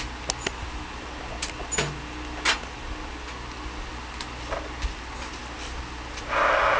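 Scattered clicks and knocks as a Cobra 29LX CB radio is handled and its knobs are turned, over a steady low hum. Near the end the radio's speaker comes on with loud, steady static hiss as it sits in receive.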